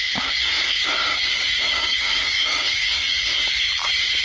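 Frogs croaking in a night-time chorus, short calls repeating every few tenths of a second over a steady high insect drone, with one sharp click about four seconds in.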